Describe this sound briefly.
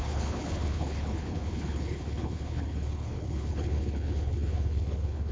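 2005 Jeep Wrangler LJ's 4.0-litre inline-six engine idling steadily.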